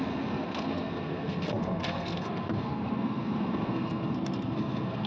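Steady wind-and-water background with a faint low hum, broken near the middle by two sharp knocks about a second apart as a small fish is freed from a gill net and handled in a small boat.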